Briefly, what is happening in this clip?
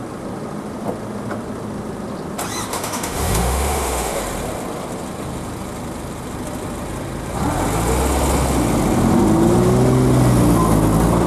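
Road traffic moving off over a reopened level crossing.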